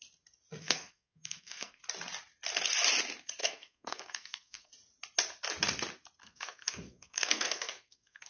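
Small paper sachets of Alsa baking powder being shaken out, crinkled and handled, in irregular rustling bursts.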